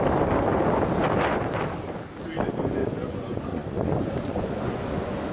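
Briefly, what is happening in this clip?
Strong wind blowing across the microphone in gusts on an open ship's deck, with rough sea washing against the hulls.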